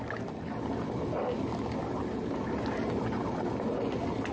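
Steady low rumbling noise, without words.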